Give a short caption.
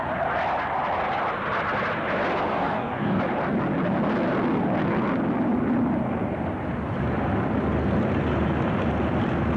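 Tornado F3 jet fighter's twin RB199 turbofan engines.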